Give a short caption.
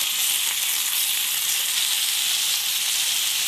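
Bacon rashers sizzling on a hot ridged grill plate.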